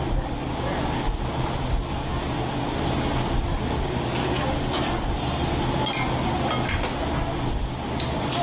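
Busy udon shop ambience: a steady low hum under a murmur of voices, with scattered clinks of dishes and utensils, mostly in the second half.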